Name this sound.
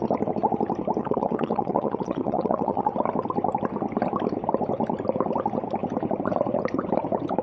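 bubbling liquid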